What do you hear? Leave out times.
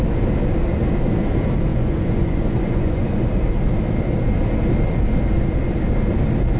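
Cockpit noise of a four-engine Boeing 747 during its takeoff roll.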